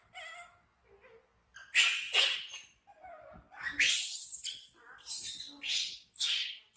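Baby macaque screaming: soft whimpering squeals, then from about two seconds in a run of loud, shrill screams one after another, the cries of a frightened infant monkey.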